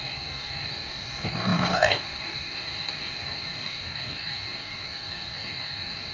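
Steady high chirring of night insects, with one short, louder grunt-like sound from the Dorper sheep about one and a half seconds in, lasting well under a second.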